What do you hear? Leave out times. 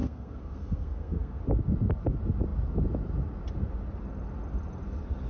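Wind buffeting the microphone outdoors, a low rumbling noise that swells and dips.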